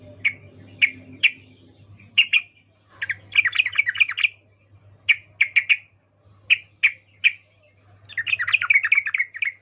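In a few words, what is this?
bulbul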